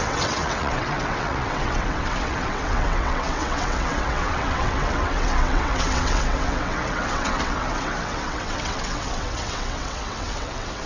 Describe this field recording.
Epreskert (Mulberry Garden) inherited its name from the mulberry trees that covered the area and belongs to the Academy of Fine Arts. Epreskert consists of five buildings each containing studios and was founded as a master painter school in 1882 and has been an integral part of the Academy since 1921. Cold December morning falling leafs from mulberry trees used by flock of pigeons to exercise some strange game just above my head.